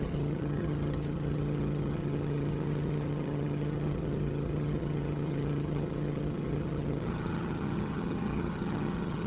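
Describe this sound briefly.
Champion 3400 dual-fuel inverter generator running on propane under the load of a 13,500 BTU RV air conditioner.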